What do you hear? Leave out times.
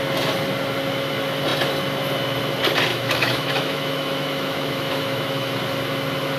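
Crawler bulldozer's diesel engine running steadily.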